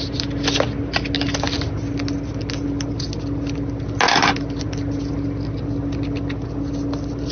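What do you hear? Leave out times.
Paper and card being handled and rustled on a cutting mat, with a handful of sharp clicks.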